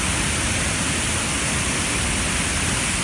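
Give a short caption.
Water pouring through the gate bays of a concrete river dam and crashing into the river below: a steady, even rushing.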